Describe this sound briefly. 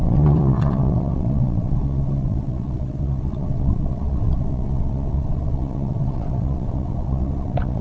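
A moving car's engine and road noise heard from inside the cabin.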